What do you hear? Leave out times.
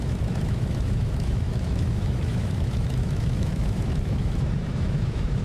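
Both Pratt & Whitney R-2800 eighteen-cylinder radial engines of a Grumman F7F Tigercat running steadily at ground idle just after start-up, with a deep propeller rumble.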